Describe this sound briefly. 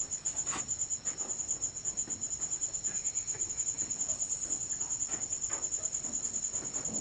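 Crickets chirping steadily in a rapid high pulse, with faint, irregular gurgles and hisses as trapped air is pressed out through a waterbed mattress's open fill nozzle.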